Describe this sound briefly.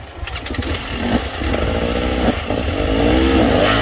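Off-road enduro motorcycle engines revving hard in repeated bursts while the bikes claw up a steep, rocky slope. The engine pitch rises and falls over and over, with two or more bikes revving at once.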